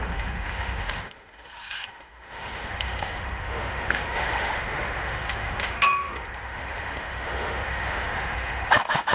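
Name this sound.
airsoft gun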